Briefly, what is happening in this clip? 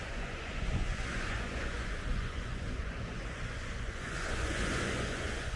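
Sea waves washing up on the beach, the hiss swelling and easing as each wave comes in, with wind rumbling on the microphone.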